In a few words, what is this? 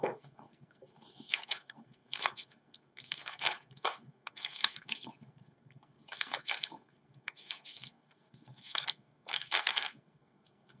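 paper pages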